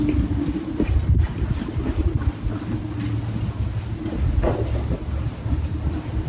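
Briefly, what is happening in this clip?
Horse hooves on soft sand arena footing: muffled, irregular hoofbeats of ridden horses.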